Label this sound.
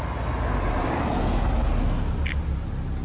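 car engine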